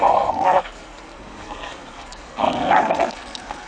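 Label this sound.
dog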